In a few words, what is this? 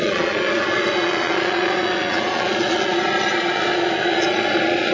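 lathe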